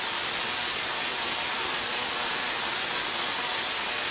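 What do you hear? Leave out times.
Tesla coil of about 500,000 volts firing continuously, its spark streamers arcing through the air with a steady, loud hissing crackle.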